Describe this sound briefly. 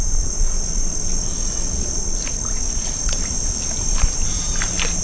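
Dense chorus of insects shrilling steadily at a high pitch, crickets among them.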